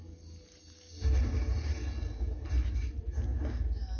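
Low rumbling handling noise on the phone's microphone as the phone is moved about. It starts about a second in.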